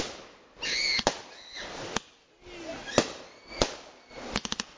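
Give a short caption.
Aerial fireworks bursting overhead.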